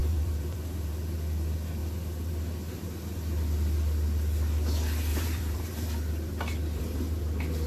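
Steady low hum of a kitchen range-hood fan. About four and a half seconds in, a wooden spoon starts stirring the lamb curry in a metal pot: a brief hiss, then two sharp knocks of the spoon against the pot.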